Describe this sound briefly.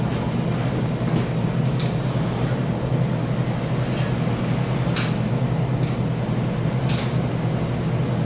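Steady low room hum, with faint scattered clicks from surgical instruments being handled.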